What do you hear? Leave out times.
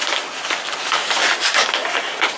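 Potting soil pouring from a plastic bag into a plastic pot, the bag crinkling and grains rustling with many small irregular ticks.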